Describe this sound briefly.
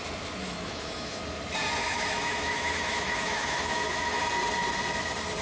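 Bandsaw running and ripping lengthways through a large log, a steady machine noise with a high whine, over the rush of a dust extractor.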